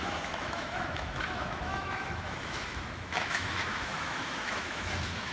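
Ice hockey rink during play: indistinct shouts and chatter from players and spectators over the scrape of skates on the ice, with a single sharp knock about three seconds in.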